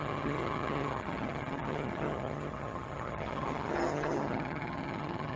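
Small motorbike engine running steadily at road speed, heard from the rider's position, with a brief louder swell about three and a half seconds in.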